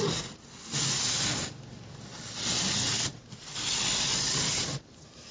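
A cardboard model base and hands rubbing and scraping across a tabletop: four short hissing strokes about a second apart.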